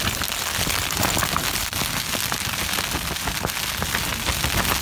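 Heard from inside a Coleman Darwin 2 tent in a storm: rain striking the flysheet as a dense, constant rattle of sharp drop hits, over a low, steady rumble of strong wind buffeting the tent.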